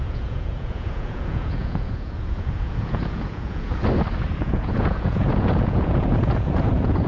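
Car climbing a steep mountain road: a heavy low rumble of engine and road noise with wind buffeting the microphone and a few knocks, growing louder about halfway through.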